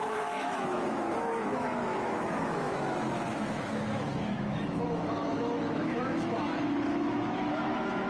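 Pro Stock stock-car engines running at racing speed as two cars run close together around the oval. Their pitch wavers up and down as they go through the turns and down the straights.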